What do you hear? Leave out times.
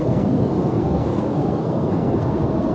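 Steady rumble of ocean surf and wind noise on the microphone.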